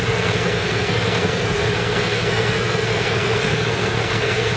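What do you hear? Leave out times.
Motorcycle engines running steadily at low revs as the bikes roll slowly in single file. The rider's Honda CB1300 inline-four and the bike ahead sound inside an enclosed train carriage.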